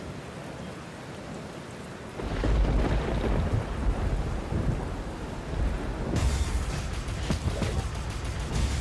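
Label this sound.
thunderstorm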